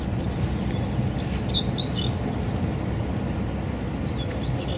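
Small birds chirping in two short clusters of high calls, over a steady low background noise.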